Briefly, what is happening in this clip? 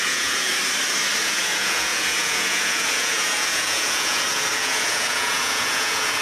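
Steam jetting from the steam head of a steam shower fed by a Kohler K9 steam generator (Model 1659).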